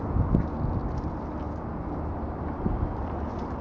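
Steady low outdoor rumble, with a few faint clicks as the swing-release pin of a hitch-mounted platform bike rack is pulled and the rack is handled.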